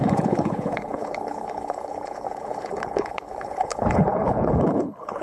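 Underwater sound around a snorkeler: a muffled rush of moving water and bubbles with scattered sharp clicks, and a louder surge of water noise about four seconds in.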